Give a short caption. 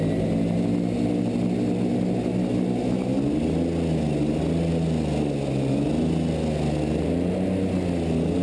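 2015 Silver Dollar 20x8 airboat running under way, its engine and carbon-fibre propeller loud and steady, with the revs dipping and picking back up several times.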